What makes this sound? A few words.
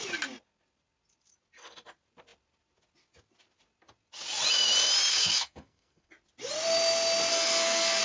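cordless drill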